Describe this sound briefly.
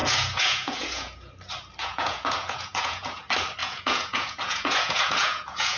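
Hand mixing and kneading crumbly corn-and-cassava carp-bait dough in a plastic bowl: a fast, steady patter of soft squishes, crackles and taps, breaking off briefly a few times. The dough is being worked until it is evenly mixed.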